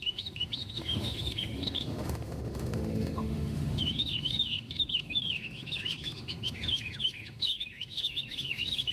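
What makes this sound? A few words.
bulbul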